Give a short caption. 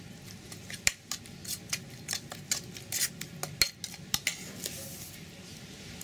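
Metal spoon clinking and scraping against a ceramic bowl as a wet chili paste is stirred.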